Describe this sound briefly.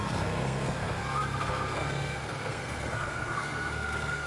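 Riding noise from a small vehicle on a paved lane, with a steady low rumble and a steady high whine.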